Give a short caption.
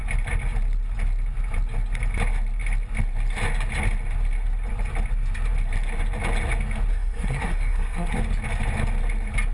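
1986 Toyota pickup with a 22R four-cylinder engine driving over a rough gravel dirt track, heard close to the front wheel: steady engine and tyre noise with frequent knocks and jolts.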